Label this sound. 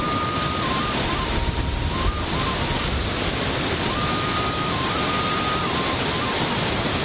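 river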